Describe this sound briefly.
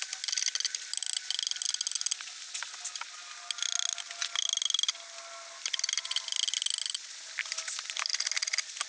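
Drawknife shaving bark and wood off a cedar log.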